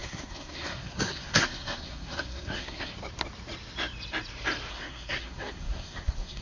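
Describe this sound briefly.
A dog panting in quick short breaths, with a few faint bird chirps.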